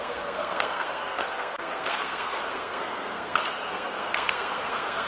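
Live ice hockey play heard from the rink: a steady scraping rush of skates and arena noise, with several sharp clacks of sticks striking the puck.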